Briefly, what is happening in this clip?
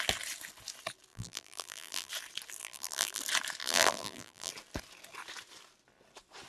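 Trading-card pack wrappers being torn open and crumpled.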